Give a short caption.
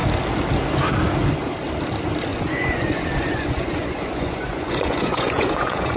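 Steady wind rush over the microphone with tyre rumble from a bicycle rolling along a paved path.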